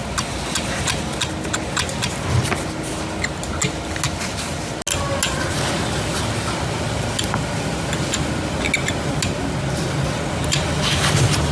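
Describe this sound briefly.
A motor-driven wire wheel spins steadily while an electric motor armature is held against it.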